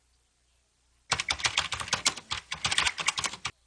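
A rapid run of sharp clicks like typing on a keyboard, starting about a second in and stopping abruptly after about two and a half seconds, over a faint low hum.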